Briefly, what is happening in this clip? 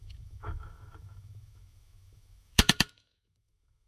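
An AR-style rifle being handled and readied at a shooting table.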